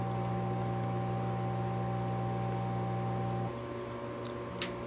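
Steady electrical mains hum that drops off suddenly a little over halfway through, leaving a fainter hum. A single sharp click near the end.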